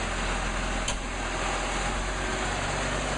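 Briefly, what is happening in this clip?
Case IH Magnum tractor's six-cylinder diesel engine running steadily just after starting.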